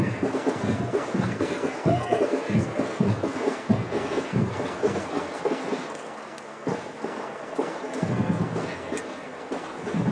G20 protest - tent village on Bishopsgate - G20 protest - drummers, more helicopters
UK